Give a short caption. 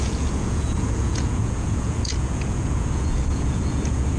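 Steady low rumble of wind on the microphone of a kayak-mounted camera.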